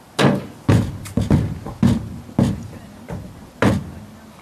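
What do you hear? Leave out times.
Horse's hooves thudding on a horse trailer's ramp and floor: a series of about six heavy, unevenly spaced hollow knocks, each ringing briefly.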